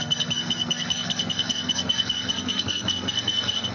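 Enstrom F-28F helicopter's low-rotor-RPM warning horn beeping in a fast steady pulse, about five beeps a second, over the running piston engine and rotor. It sounds as the collective starts to come up with the engine at 2300 RPM, and cuts off near the end.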